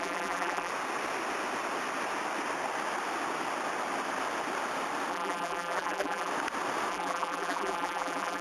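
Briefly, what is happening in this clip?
Steady rush of a mountain torrent's waterfall, water cascading and splashing over boulders.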